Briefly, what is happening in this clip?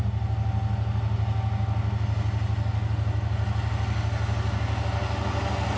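Loaded container wagons rolling past with a rapid clickety-clack of wheels over rail joints.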